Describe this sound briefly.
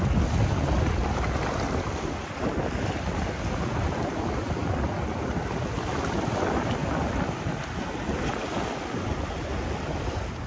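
Strong wind buffeting the microphone.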